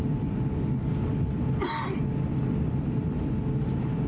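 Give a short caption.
Steady rumble and hum inside the cabin of an Airbus A350-900 taxiing on the ground.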